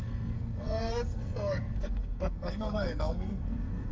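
Steady low rumble of a car's engine and tyres heard from inside the cabin while driving, with two men laughing and talking over it.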